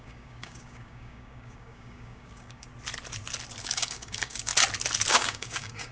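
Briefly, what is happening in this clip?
Trading-card pack wrapper being torn open and crinkled by hand.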